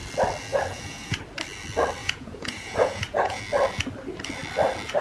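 Transformer soldering gun with a wire-loop tip buzzing in several spurts with short breaks as it is triggered to melt solder onto circuit-board pads. A dog barks repeatedly in the background.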